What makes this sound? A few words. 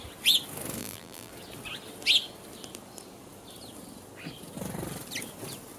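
songbird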